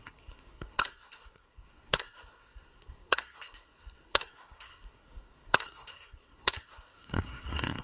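Six single pistol shots fired at a slow, aimed pace, roughly one every second or so.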